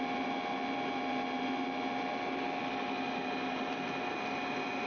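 Motor-generator set, an electric motor driving a generator, running steadily: an even hum with several constant whining tones over a rushing noise.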